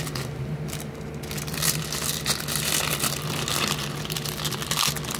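Packaging rustling and crinkling as small items are handled and unwrapped, with one sharp click a little past four and a half seconds in, the loudest sound.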